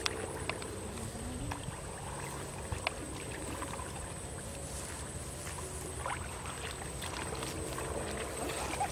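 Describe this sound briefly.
Footsteps wading through shallow muddy water, with light splashes and sloshing.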